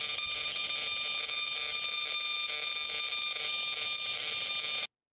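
Handheld RF meter's speaker turning the radio signals of a cell tower into sound: a loud, steady high-pitched whine of several tones over a harsh hiss, cutting off suddenly about four and a half seconds in.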